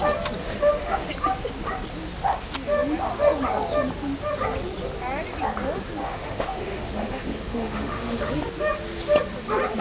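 Puppies barking now and then over the indistinct chatter of several people.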